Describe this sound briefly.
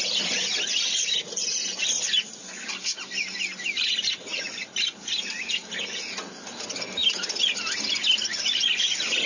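A flock of budgerigars chattering without pause, with many high warbles, chirps and squeaks overlapping.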